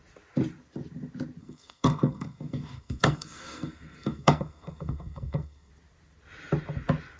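A series of irregular light clicks and knocks as a plastic Stampin' Up! ink pad case is opened and a clear acrylic stamp block is tapped onto the ink pad and set down on cardstock, with some rubbing and handling in between.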